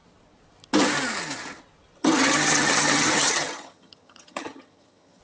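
Electric mixer grinder pulsed twice while grinding chutney: a short burst about a second in, then a longer run of about a second and a half. Each time the motor's pitch falls away as it spins down after release.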